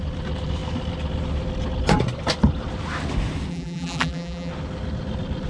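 A boat motor running steadily at low speed, a low hum with a faint steady whine over it, broken by a few sharp knocks about two seconds in and once more near four seconds.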